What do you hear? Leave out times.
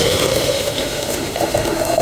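Warm tea poured in a steady stream from a stainless steel pot into a half-gallon glass mason jar, the pitch of the pour rising as the jar fills.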